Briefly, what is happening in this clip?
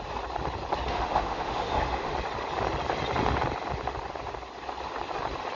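Indian Railways express passenger train running, heard from onboard: a steady rumble and rattle of the coaches, with a few sharp clicks.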